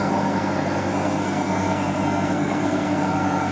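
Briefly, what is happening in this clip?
New Holland 3630 tractor's three-cylinder diesel engine running steadily under load, driving a super seeder (rotary tiller with seed drill) through paddy stubble to sow wheat.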